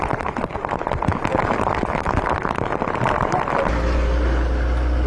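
Outdoor street sound with many irregular sharp clicks and taps over a noisy background. About four seconds in, it cuts to a steady low hum.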